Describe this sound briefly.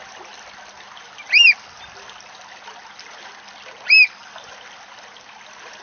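Eurasian oystercatcher calls.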